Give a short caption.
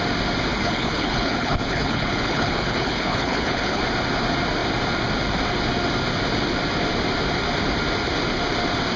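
Automatic car wash blower dryers running: a steady loud rush of air with a faint steady whine over it.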